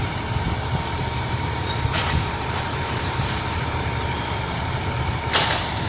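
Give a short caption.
Heavy truck engine running with a steady low rumble and a faint steady whine during a tow.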